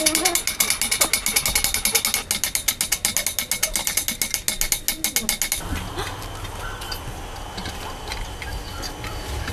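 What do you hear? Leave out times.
Hand-cranked winch ratchet clicking rapidly and evenly as a rack of chicken wings is hoisted out of an underground pit oven on its rope.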